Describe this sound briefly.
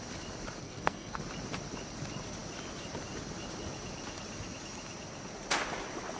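Rainforest insects: a steady high-pitched drone with a faint, rapid, even chirping beneath it. A few sharp snaps cut through.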